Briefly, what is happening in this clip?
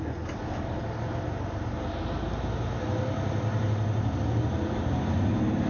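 Mercedes-Benz Citaro C2 city bus's diesel engine running while the bus stands still: a steady deep hum that swells and eases a few times.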